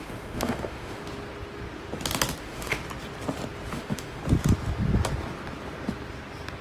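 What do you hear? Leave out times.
A dog tearing and chewing at a wrapped gift.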